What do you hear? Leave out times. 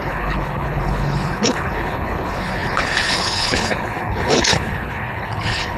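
Steady outdoor background of breeze and traffic.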